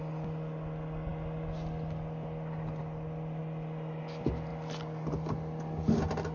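A boat motor running with a steady low hum. In the second half come scattered clicks and knocks from the spinning reel and rod being handled.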